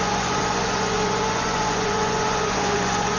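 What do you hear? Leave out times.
Compact tractor's engine running steadily as the tractor drives slowly. A whine rides above it and wavers a little in pitch.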